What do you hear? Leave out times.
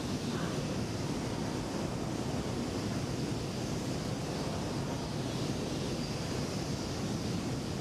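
Escalator running during a long ride down: a steady rumbling hiss with a faint high whine, without let-up.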